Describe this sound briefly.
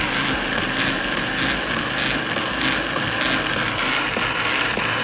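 Electric power-seat recline motor whirring as it tilts the seatback all the way back.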